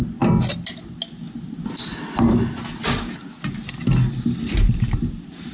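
Tartar sauce squeezed from a plastic squeeze bottle and scraped out with a spoon into a glass bowl, giving several short knocks and scrapes at irregular intervals.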